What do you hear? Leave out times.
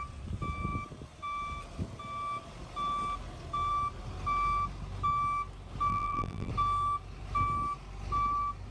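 Caterpillar 3126 six-cylinder diesel engine of a GMC C7500 truck running steadily.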